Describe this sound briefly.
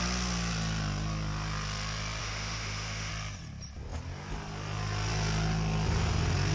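Kawasaki Brute Force ATV engine revving and running under load.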